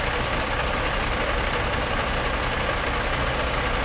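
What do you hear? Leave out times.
2006 Caterpillar C13 inline-six diesel engine idling steadily in the truck, running evenly with no change in speed.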